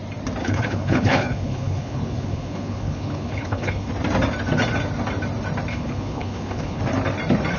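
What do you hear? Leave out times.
Komatsu PC200 hydraulic excavator's diesel engine running steadily, with repeated sharp knocks and cracks as the bucket rakes through brush and soil and breaks branches.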